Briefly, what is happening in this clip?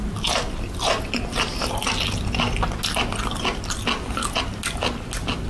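Close-miked eating sounds: irregular wet chewing, lip smacks and crunches as rice and fish curry are eaten by hand.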